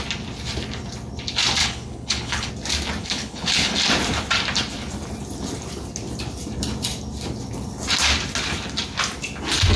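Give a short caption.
Chihuahua puppies at play on a tiled floor: scattered light clicks, scuffles and rustles of paws on tile and in a pellet-filled litter box.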